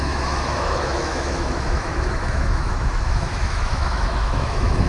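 Steady wind noise rushing over a helmet-mounted camera's microphone while riding an electric bike, a constant low rumble with no clear pattern.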